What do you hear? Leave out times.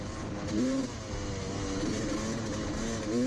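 Dirt bike engine being ridden hard.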